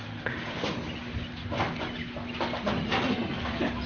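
Domestic pigeons cooing faintly over a steady low hum.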